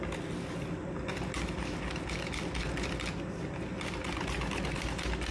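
A utensil stirring thick cheesecake filling in a bowl, clicking against the side of the bowl. The clicks are sparse at first and come faster and more steadily toward the end, a few a second.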